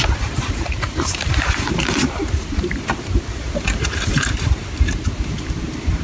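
Wind buffeting the microphone as a gusty low rumble, with scattered light clicks and knocks, the loudest about two seconds in.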